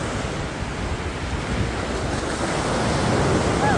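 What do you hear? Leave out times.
Ocean surf washing up the beach, with wind buffeting the microphone.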